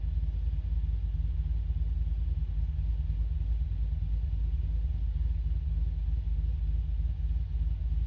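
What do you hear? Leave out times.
Steady low rumble of a vehicle driving at an even speed.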